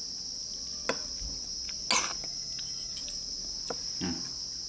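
Steady high-pitched chirring of insects, with a few short clicks of spoons and forks against bowls and plates as two people eat. The loudest click comes about two seconds in.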